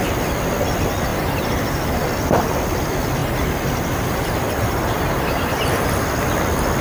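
Steady outdoor background noise, with a thin high whine that comes and goes in long stretches. A single knock sounds about two and a half seconds in, and a small click near the end.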